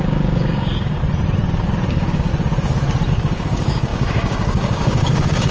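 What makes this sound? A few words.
motorcycle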